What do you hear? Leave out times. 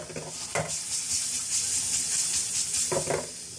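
Chicken pieces and tomatoes sizzling in hot oil in a metal karahi while a spatula stirs and scrapes the pan, frying the tomatoes down until they soften.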